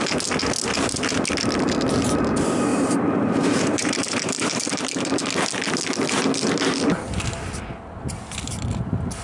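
Aerosol spray-paint can rattling in quick sharp clicks, with hissing, over a steady low hum. There is a short pause about three seconds in, and the sound drops much quieter about seven seconds in.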